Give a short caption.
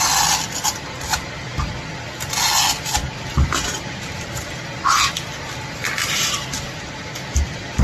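A blade cutting and scraping through cured expanding spray foam (Great Stuff) that glues a lithium battery cell pack into its case, in short scattered rasping strokes.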